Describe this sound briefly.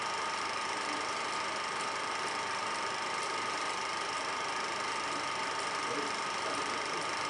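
A machine running steadily, with an even hiss and a few constant high tones that do not change at all.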